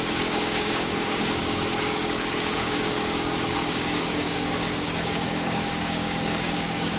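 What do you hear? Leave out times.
HDPE pipe shredding and washing line running: a loud, steady hum of electric motors and conveyors, with a few constant tones over a continuous hiss.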